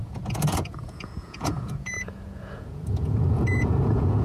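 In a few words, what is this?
car key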